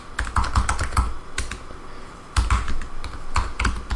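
Typing on a computer keyboard: quick runs of key clicks, with a short pause a little past halfway.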